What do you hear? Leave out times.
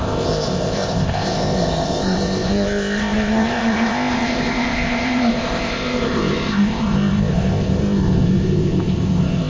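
Onboard sound of a 65cc two-stroke dirt-track motorcycle racing laps.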